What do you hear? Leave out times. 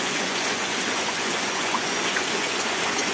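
Steady rain falling on foliage and into standing water: a constant hiss with scattered sharp drop ticks.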